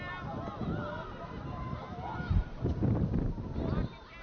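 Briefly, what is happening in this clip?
Women's voices shouting and calling out across a soccer pitch, short high calls one after another.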